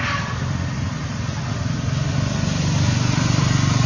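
A motor vehicle engine running with a steady low hum, growing louder over the last couple of seconds.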